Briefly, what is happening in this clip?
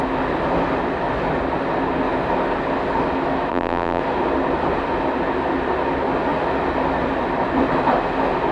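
A train running along the line, heard from inside the driver's cab: a steady rumble and hum of the moving train.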